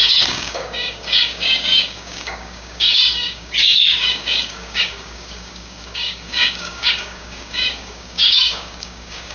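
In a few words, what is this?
Java sparrow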